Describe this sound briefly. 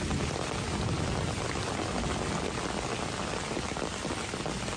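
Heavy rain falling steadily, a dense patter of individual drops hitting the surfaces around.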